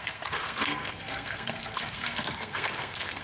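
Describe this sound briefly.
Jute leaves being swished and rubbed by hand in a steel bowl of water, splashing and trickling.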